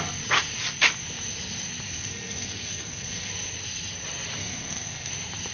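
A steady, high-pitched chorus of night insects at one even pitch, with three short knocks about half a second apart in the first second.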